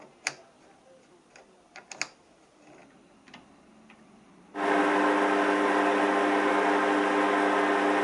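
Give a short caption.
Light metal clicks and taps from a hex key working on a small Chinese lathe's half-nut mechanism.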